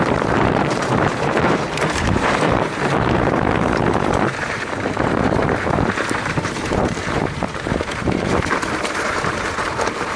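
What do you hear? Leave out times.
Wind buffeting the microphone while mountain bike tyres rumble over a rocky dirt trail, with irregular knocks and rattles from the bike over bumps.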